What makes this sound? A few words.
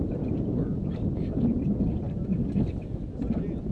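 wind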